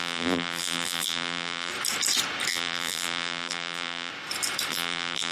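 Aluminium foil nail wraps on the fingertips crinkling as they are handled, in short crackly bursts that come in irregular clusters and thin out near the end.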